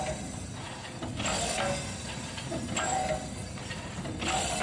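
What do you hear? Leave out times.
Automatic roll-film sachet packaging machine running through its cycle.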